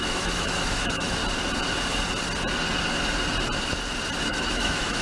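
Inside the cab of an old one-ton pickup truck at highway speed: steady engine, road and wind noise, with a steady high whine running through it.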